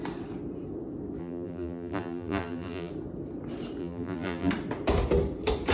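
Plastic cup of a personal blender being handled: a few light clicks and taps as the lid is screwed on, then a couple of knocks as the cup is set onto the motor base. The blender motor starts running right at the end.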